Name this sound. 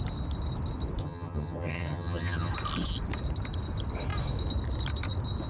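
fishing reel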